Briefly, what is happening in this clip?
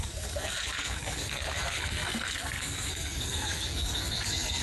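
A large fish thrashing in shallow water at a riverbank, with irregular splashing and churning water that surges and eases.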